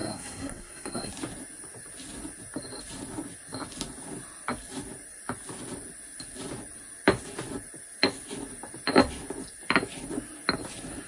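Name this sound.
mortar and pestle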